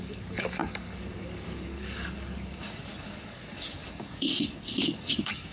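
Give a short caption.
Scattered sharp knocks and taps from a stone grinding roller and slab (ammi kal) while turmeric is ground and gathered by hand.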